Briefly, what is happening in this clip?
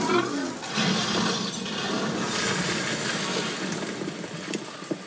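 Action-film soundtrack played over a cinema loudspeaker array: a loud, steady rush of sandstorm wind and blowing sand after a car crash.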